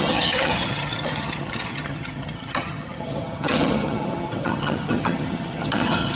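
Brobo Super 300 cold chop saw finishing a cut through steel tube: the loud cutting sound falls away just after the start. Then come a few sharp metal clanks as the saw head is raised and the cut tube and vise are handled, the loudest near three and a half seconds in.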